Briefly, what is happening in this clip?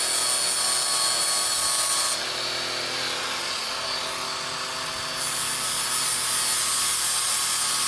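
Handheld electric sander starting up.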